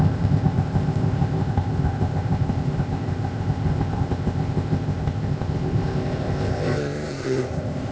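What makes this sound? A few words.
snowmobile engine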